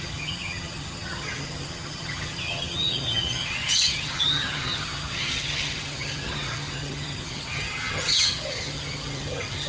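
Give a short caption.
Several birds calling and chirping.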